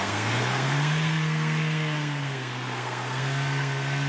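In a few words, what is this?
car engine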